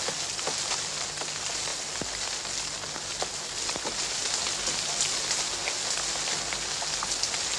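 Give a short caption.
Steady high hiss sprinkled with scattered faint ticks, over a faint low hum.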